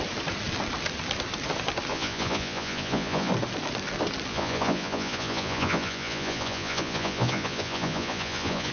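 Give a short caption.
Heavy rain pouring onto wet stone paving: a dense, steady hiss filled with many sharp ticks of drops striking.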